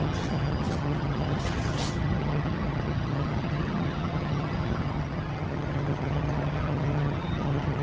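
Steady city road-traffic noise with a deep rumble of vehicles running, and a few short hisses in the first two seconds.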